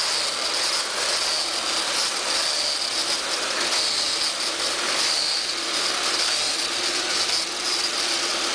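Vintage corded electric Black & Decker Edge Hog lawn edger running steadily with a high whine, its spinning blade cutting the grass edge along a patio as it is worked back and forth.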